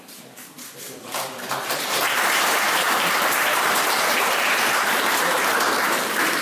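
Audience applauding: scattered clapping that swells into full applause about two seconds in, then eases slightly near the end.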